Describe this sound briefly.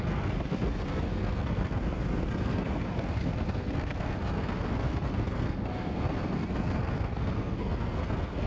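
ATV riding at steady speed: engine running under a loud, even rush of wind buffeting the microphone.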